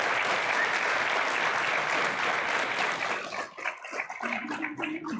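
Audience applauding, dense clapping that thins out about three and a half seconds in to scattered claps.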